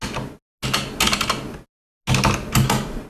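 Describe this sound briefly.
Computer keyboard typing: several short runs of quick keystrokes, broken by brief pauses of dead silence.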